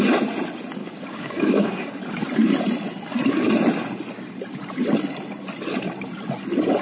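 Kayak paddle strokes in fast-flowing river water, a splashing swish with each stroke about once a second, heard from inside the kayak's cockpit.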